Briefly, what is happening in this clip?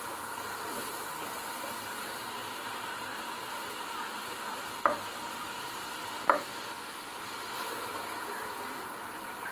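Chopped onion and tomato sizzling steadily in olive oil in an aluminium pot, being sautéed before the rice goes in. Four sharp knocks of a stirring spoon against the pot cut through the sizzle.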